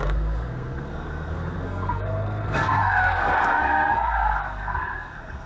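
Car tyres screeching in a skid for about two seconds, starting with a sharp knock about two and a half seconds in, over the low running of car engines.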